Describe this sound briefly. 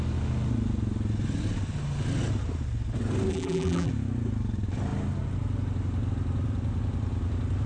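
Honda 520 ATV's single-cylinder engine running steadily.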